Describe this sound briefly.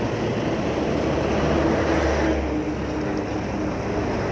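Road traffic with trucks and cars going by, the noise swelling several times as vehicles pass.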